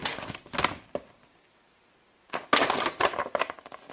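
Paper leaflet rustling and crackling as it is handled, flipped over and unfolded, in two spells with a short silent pause between.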